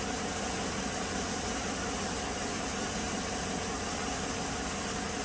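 2014 Chevrolet Silverado's 5.3-litre direct-injection V8 idling steadily at about 660 rpm, heard as an even hum under a steady hiss.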